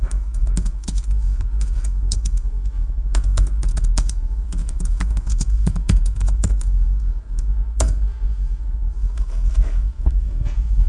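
Outro soundtrack under an end screen: a loud steady low drone with dense, irregular clicks and crackles throughout.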